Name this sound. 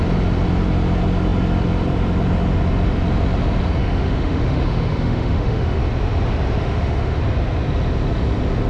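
motorcycle engine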